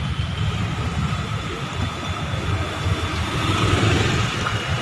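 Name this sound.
vehicle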